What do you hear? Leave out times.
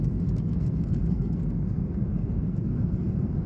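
Steady airliner cabin noise of an Airbus A330-200 in cruise: a low, even rush of engines and airflow.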